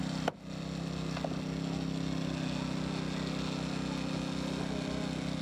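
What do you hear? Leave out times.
Small engine of a hydraulic rescue-tool power unit running steadily under the extrication work.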